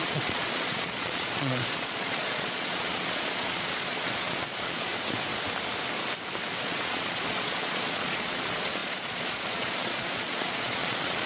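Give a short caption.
Steady rain falling on bamboo forest and on a thatched, tarp-covered shelter, an even hiss throughout. A few brief, faint pitched sounds rise above it now and then.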